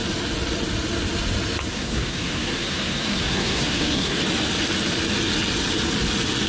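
Ground chuck patties frying in a pan on a Coleman propane camp stove: a steady sizzling hiss. One sharp click comes about two seconds in.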